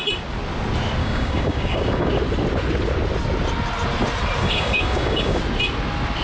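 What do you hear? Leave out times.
Wind rumbling on the microphone of a moving electric bike.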